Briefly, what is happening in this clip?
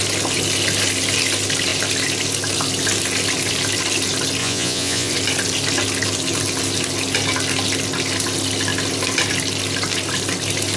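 Half a chicken deep-frying in shallow hot oil in a stainless steel pot: a steady sizzling crackle with scattered sharper pops as hot oil is spooned over the part of the chicken above the oil. A low steady hum runs underneath.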